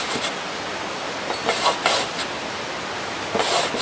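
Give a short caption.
Marker pen scribbling and rubbing on the bottom of a stainless steel bowl.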